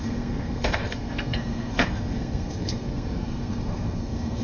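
Light, scattered clicks of metal pedicle-screw instruments being fitted together, the sharpest about two seconds in, over a steady background hum.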